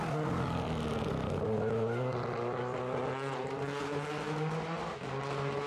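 Renault Clio rally car's engine revving hard as it goes through a bend and passes close by, the engine note falling and rising in pitch as the driver lifts and accelerates again.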